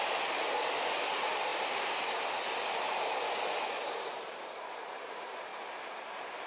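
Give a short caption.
Diesel-hauled charter train of Pullman coaches passing at speed.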